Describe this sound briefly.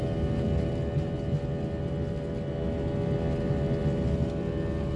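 Jet airliner's engines at takeoff power, heard from inside the cabin: a loud, steady rush with a steady hum of several tones.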